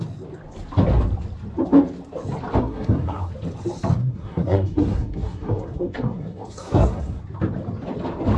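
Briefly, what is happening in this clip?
Irregular knocks and bumps on a small fishing boat, over a heavy low rumble of wind and water on the microphone.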